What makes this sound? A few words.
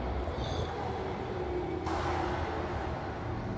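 hum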